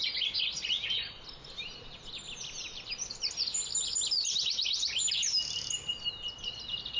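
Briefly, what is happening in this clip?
Several woodland songbirds singing at once, their phrases overlapping.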